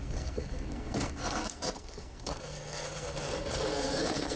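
Small knife slitting packing tape along the seam of a cardboard box: a few sharp clicks, then a scratchy rasp of blade through tape and cardboard that grows louder in the second half.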